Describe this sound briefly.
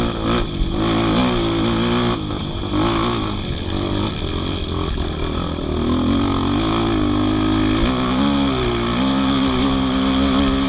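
Dirt bike engine pulling away and running along a muddy trail. Its pitch climbs and drops again and again with throttle and gear changes.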